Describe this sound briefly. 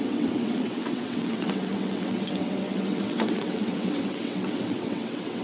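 Paintbrush scrubbing white paint across wooden dresser drawer fronts: a steady scratchy brushing with a few light clicks.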